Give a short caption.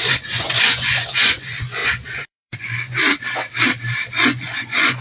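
Irregular rustling and scraping from someone moving about inside a canvas wall tent, over a faint steady low hum.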